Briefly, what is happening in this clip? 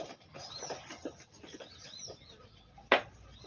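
A knife scraping scales off a papuyu (climbing perch) fish, in short rasping strokes.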